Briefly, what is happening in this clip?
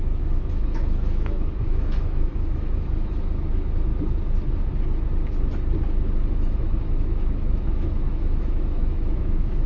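Cabin sound of a Scania OmniCity N230UD double-decker bus: its five-cylinder diesel engine runs steadily under the floor, with a low drone and a few light rattles from the bus interior.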